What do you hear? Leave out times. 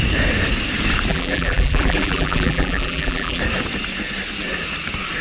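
Mountain bike rolling fast down a muddy forest singletrack: a steady hiss of tyre noise and rushing air.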